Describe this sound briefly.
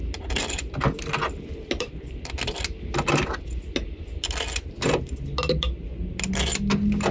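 New steel cylinder-head bolts for a Chevy 1.8 engine clinking as they are handled and dropped one by one into their holes in the head: many sharp, irregular metallic clicks.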